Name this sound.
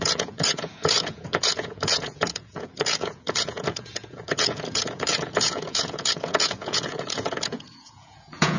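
ratchet wrench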